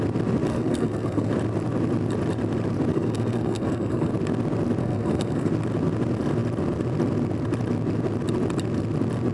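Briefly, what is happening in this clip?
Steady engine hum and tyre noise inside a car cruising at an even speed on an asphalt road, with scattered faint ticks.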